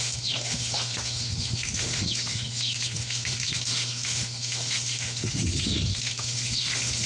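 Water from a garden hose spraying and splattering on a horse's head and neck, a continuous hissing patter.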